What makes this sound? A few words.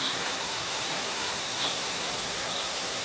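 bird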